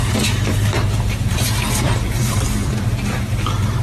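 A near-quiet room with a steady low hum and a few faint light clicks of playing cards being drawn and handled on a wooden table.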